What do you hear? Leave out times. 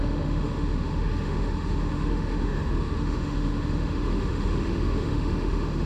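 Claas Jaguar 980 forage harvester and tractors running steadily while chopping maize: a constant engine drone with a steady high whine.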